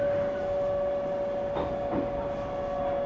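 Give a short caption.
Cabin sound of an ET127-series electric train running: the Toyo GTO-VVVF traction inverter gives a steady two-note whine over the low rumble of the running gear, with a few clacks from the wheels over rail joints.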